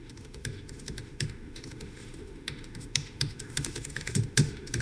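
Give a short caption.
Typing on a laptop keyboard: a quick, irregular run of key clicks.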